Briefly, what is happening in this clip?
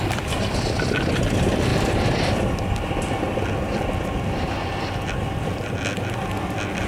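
Ride noise on the Kensho SuperChair, wind buffeting the microphone over the running of the lift.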